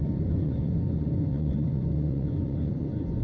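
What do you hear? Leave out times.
Airbus A320neo's CFM LEAP-1A turbofan engines at take-off thrust, heard from inside the cabin: a loud, steady rumble and roar of the take-off run.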